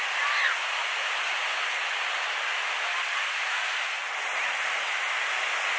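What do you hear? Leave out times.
Steady rushing roar of a KC-135E Stratotanker's four turbofan engines as it flies past.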